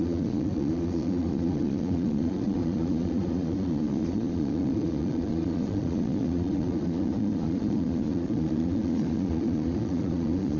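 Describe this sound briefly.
Cabin noise of an Airbus A320-216 on final approach, heard from a window seat beside the wing: its CFM56 turbofan engines and the airflow past the fuselage make a steady, unchanging low drone with a hum held underneath.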